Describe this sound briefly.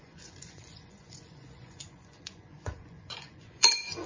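Metal spoon clinking against a ceramic bowl.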